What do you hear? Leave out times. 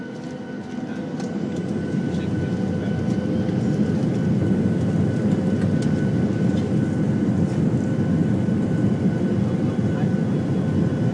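Boeing 737 CFM56 turbofan engines heard from inside the cabin over the wing, spooling up for takeoff.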